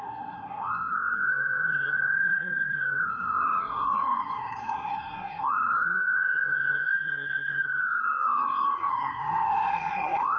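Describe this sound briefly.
Emergency vehicle siren on a wail: about four cycles, each jumping up quickly and sliding slowly down, growing louder as it approaches.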